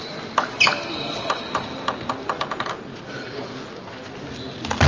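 Table-tennis ball clicking as it is tossed and bounced between points; about two seconds in, it bounces in a quick, speeding-up run of clicks as it settles. A louder knock comes near the end.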